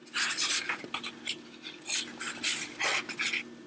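A plastic DVD case being handled and turned in the hands: a string of short scraping, rubbing sounds, the loudest about three seconds in, over a faint steady hum.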